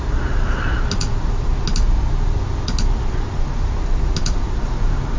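Computer mouse clicking: about five separate press-and-release double clicks, spaced irregularly, over a faint low hum.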